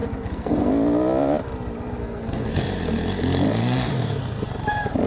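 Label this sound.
dirt bike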